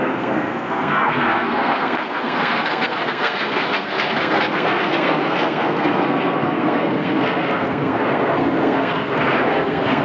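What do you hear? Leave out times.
Yakovlev Yak-130 jet trainer's twin turbofan engines, heard as continuous, loud jet noise from the aircraft flying aerobatic manoeuvres, swelling and easing slightly as it turns.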